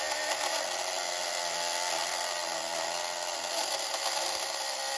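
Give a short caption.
The small electric motor of a Carrera slot car spins its rear axle at speed while a hand-held blade scrapes the plastic rear wheel, turning off the moulded dimples that make the tyres wear unevenly and growl.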